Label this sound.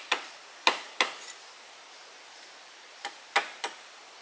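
wood chopping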